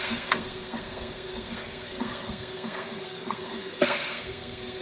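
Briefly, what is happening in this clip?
Cincinnati Milacron Arrow 500 ERO machining centre's automatic tool changer cycling over the machine's steady hum.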